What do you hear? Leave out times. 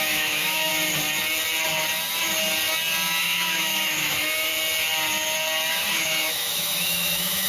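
CNC gantry router's spindle cutting a pocket into an aluminium plate.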